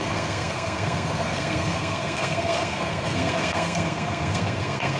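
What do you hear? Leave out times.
A wooden spoon stirring chopped spinach in a metal cooking pot over a steady sizzle, with a few sharp knocks of the spoon against the pot.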